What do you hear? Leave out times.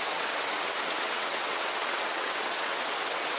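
Heavy rain falling steadily: an even, unbroken hiss with scattered distinct drop ticks.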